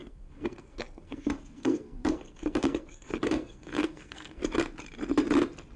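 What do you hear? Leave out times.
Close-miked crunching and chewing of ice in the mouth: many sharp crunches one after another at an irregular pace, with duller chewing between bites.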